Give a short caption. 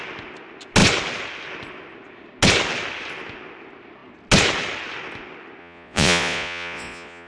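M1 Garand semi-automatic rifle firing .30-06 Springfield rounds.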